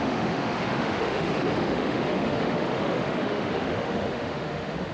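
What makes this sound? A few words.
ocean surf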